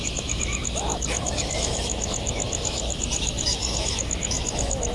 United States Minor Outlying Islands - Bonin Petrel soundscape
Recorded on the path to the All Hands Club ... Sand Island ... Midway Atoll ... recorded in the dark ... open lavalier mics ... flight calls and calls from bonin petrels ... calls and bill clapperings from laysan alabatross .. calls from white terns ... a cricket ticks away the seconds ... generators kick in and out in the background ...